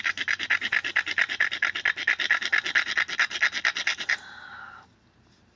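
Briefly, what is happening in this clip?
A hammerstone is rubbed rapidly back and forth along the edge of a stone flake, stone-grinding a continuous platform to strengthen the edge for flaking.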